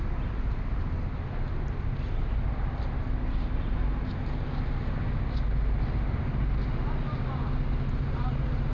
Liaoning St., Taipei City - In the Street
walking In the Street, Traffic Sound, Motorcycle Sound, Pedestrians on the road, Birds singing, Binaural recordings, Zoom H4n+ Soundman OKM II